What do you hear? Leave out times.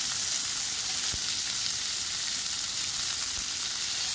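Green beans and squash sizzling steadily in hot bacon fat and olive oil in a cast-iron skillet.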